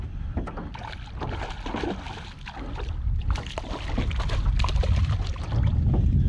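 Hooked flounder splashing and thrashing at the water's surface as it is reeled in beside a small boat, the splashing starting about halfway through. Wind buffets the microphone, heaviest near the end.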